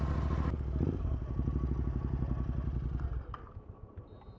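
Motorcycle engine running steadily at idle, then dropping away about three and a half seconds in.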